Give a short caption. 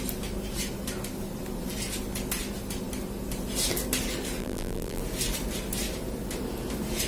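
Hand-knitting needles faintly clicking and scraping as stitches are worked, a string of small irregular ticks over a low steady hum.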